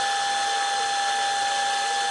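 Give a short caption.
Metal lathe running, turning a steel shaft against its cutting tool, with a steady high whine from the machine.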